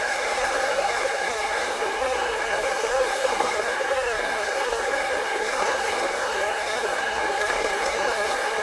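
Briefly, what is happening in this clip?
Hair dryer running steadily: an even rush of blown air with a steady whine and a fainter overtone above it.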